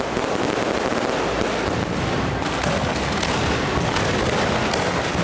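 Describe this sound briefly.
Aerial fireworks firing in a dense, continuous barrage: shells bursting and crackling one after another without a pause.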